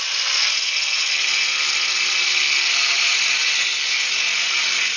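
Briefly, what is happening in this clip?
Corded angle grinder with a cut-off wheel cutting through a metal lead screw: a steady high grinding hiss over the motor's whine.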